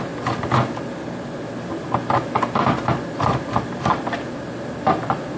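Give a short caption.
A hand screwdriver working screws out of the plastic base of a Linksys SPA942 VoIP phone.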